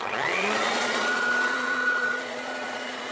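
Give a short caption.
Branco BSA 800C 2000 W electric leaf blower running in blower mode: a steady high motor whine over rushing air.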